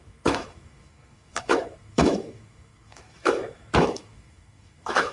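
Bare feet landing on padded gymnastics mats during repeated squat jumps: a series of short thuds, some in close pairs, with quiet between them.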